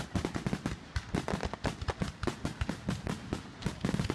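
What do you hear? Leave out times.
Fireworks finale.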